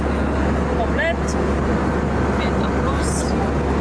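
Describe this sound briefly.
Steady, loud vehicle running noise, a deep rumble under a broad rushing hiss, with a few faint voices in the background.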